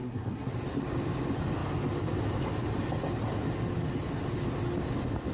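A train running along at speed, heard from inside a passenger carriage through an open window: a steady rumble of wheels on rails, with a few faint clicks.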